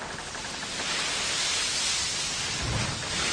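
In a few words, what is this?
ambient noise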